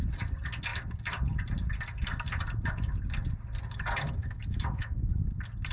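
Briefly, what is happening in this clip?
Small waves lapping and slapping against a canoe's hull in quick, irregular splashes, over a steady low rumble of wind on the microphone.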